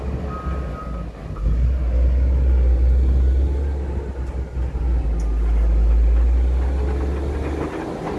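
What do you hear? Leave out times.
Caterpillar 140M motor grader's diesel engine running and working under load, rising and falling.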